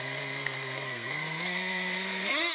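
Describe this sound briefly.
Traxxas Jato 3.3's two-stroke nitro engine running with the car standing still.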